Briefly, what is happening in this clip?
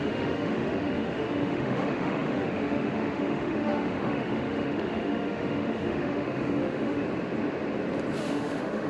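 Alstom R160A New York City subway car running on the Queens Boulevard line, heard from inside the car: dense wheel-and-rail noise over a steady low hum. It grows gradually quieter as the train slows for a station stop.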